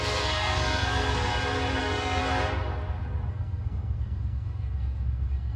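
Diesel freight locomotive's air horn sounding one long blast that stops about two and a half seconds in, over the steady low rumble of the approaching locomotives' engines.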